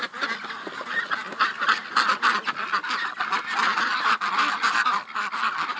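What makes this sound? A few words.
duck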